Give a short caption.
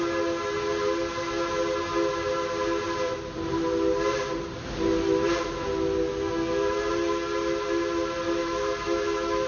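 Steam locomotive's chime whistle, several pitches sounding together as a chord, heard from a passenger car behind the engine: one very long blast.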